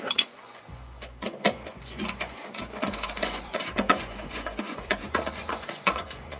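Irregular metallic clicks, taps and short scrapes of hand work on a blower motor and its sheet-metal housing, with sharper knocks just after the start and again near the end.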